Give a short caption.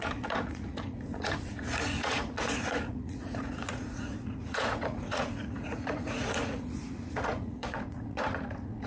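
Plastic LEGO train cars and pieces being handled, clicking and clattering irregularly against the plastic track and the wooden floor, over a faint steady hum.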